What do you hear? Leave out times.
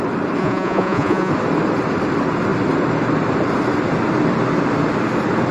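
Steady rushing background noise with a faint low hum, unchanging throughout.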